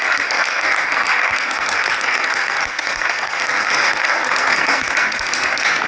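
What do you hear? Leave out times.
Audience applause: many people clapping in a dense, steady stream without a break.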